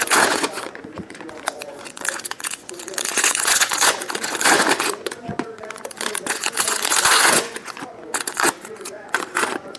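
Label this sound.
foil wrapper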